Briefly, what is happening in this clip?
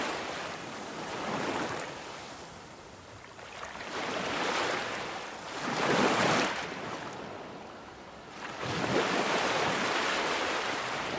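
Ocean surf.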